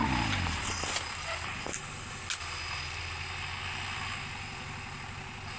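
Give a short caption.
Suzuki Vitara off-road rig's engine revving hard.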